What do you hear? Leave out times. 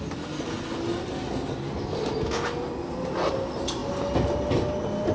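Gakunan Railway electric train accelerating away from the station.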